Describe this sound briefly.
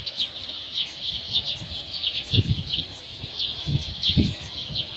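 Many small birds chirping and twittering in a dense, continuous chorus of quick high chirps.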